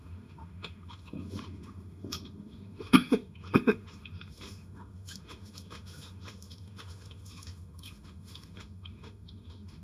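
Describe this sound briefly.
Close-up chewing and wet mouth sounds of someone eating rice and daal.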